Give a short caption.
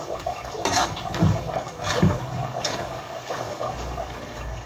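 Metal spoon stirring thick, sticky biko (glutinous rice cooking in coconut milk and sugar) in a metal wok: wet squelching and smacking of the mixture, with irregular clinks and scrapes of the spoon against the pan and several sharper knocks.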